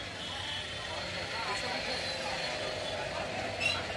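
Steady engine noise running throughout, with a faint tone that rises a little in the second half.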